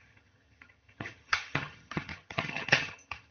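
A plastic-wrapped food tray pack handled and turned over in the hands: one click at the start, then a run of irregular sharp crinkles and clicks of the plastic from about a second in.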